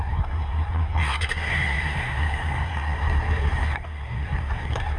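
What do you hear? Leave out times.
Sport motorcycle engine idling close by, a steady low pulse.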